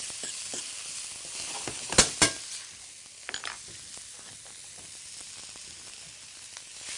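Chopped carrot, ginger, garlic and green onion sizzling in hot oil as they are stir-fried in a stainless steel pan, a steady high hiss. About two seconds in, two sharp knocks of the utensil against the pan, with a few lighter clicks just after.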